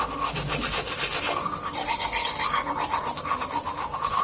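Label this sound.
toothbrush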